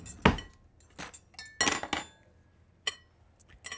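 Metal forks clinking against a glass salad bowl while salad is tossed and served: a handful of irregular clinks, the loudest about half a second and two seconds in.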